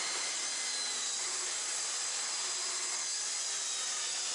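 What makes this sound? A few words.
track saw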